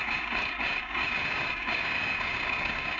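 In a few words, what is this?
kart engine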